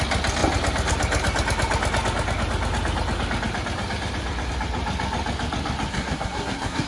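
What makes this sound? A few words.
tractor engine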